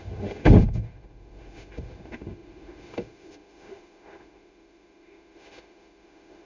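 A car door slamming shut with one heavy thump about a second in, followed by a few lighter knocks, heard from inside the Renault Duster's cabin. After that it is quiet apart from a faint steady hum.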